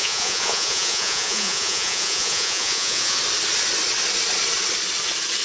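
Kitchen tap running water into a bowl in the sink: a steady hiss that grows louder near the end.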